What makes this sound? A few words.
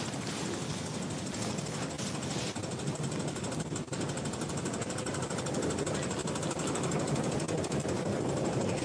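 escalator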